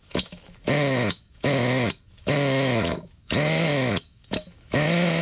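Nitro glow engine of an LRP S8 Rebel 1/8-scale buggy cranked over in about five short bursts, each a buzzing whir that rises then falls in pitch, with a few clicks between. The engine turns but doesn't fire: first start, with fuel still working its way through the system.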